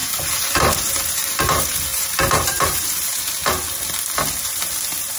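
Chopped onions sizzling in vegetable oil in a frying pan, nearly done frying. A metal slotted spatula stirs them, scraping and tapping against the pan about once a second.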